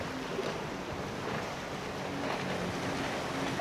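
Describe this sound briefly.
Outboard-powered boats running at speed through choppy water: a low engine drone under a steady hiss of wind and rushing wake and spray.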